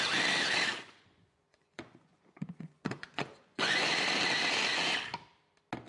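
Small electric mini chopper pulsed in two short bursts of a second or so each, grinding stale bread cubes; it is run in pulses rather than continuously so the crumbs stay coarse. Light clicks and knocks of handling fall between the bursts.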